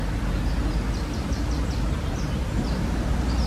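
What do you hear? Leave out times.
Outdoor riverbank ambience: a steady low rumble with a few faint, short bird chirps.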